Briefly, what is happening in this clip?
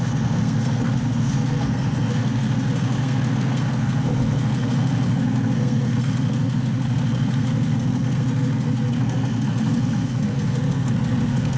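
Diesel railcar's underfloor engine running steadily, heard close up from beneath the carriage by the bogie.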